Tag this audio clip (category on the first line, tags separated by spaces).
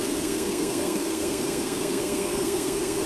Soundscapes > Nature
phenological-recording weather-data field-recording Dendrophone natural-soundscape artistic-intervention raspberry-pi data-to-sound sound-installation alice-holt-forest soundscape nature modified-soundscape